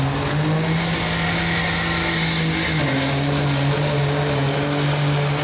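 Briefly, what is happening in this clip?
Diesel pulling engines at full throttle dragging a weight-transfer sled.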